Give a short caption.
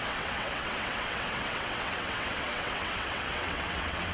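Street traffic in floodwater: car engines running and idling under a steady hiss of rushing water. The mix changes abruptly a few times as the shots change.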